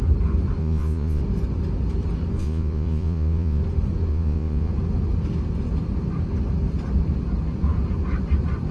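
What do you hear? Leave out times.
Steady low rumble of an Airbus A321-231's IAE V2500 engines and rushing air, heard inside the cabin, with a steady hum above it and a few faint clicks.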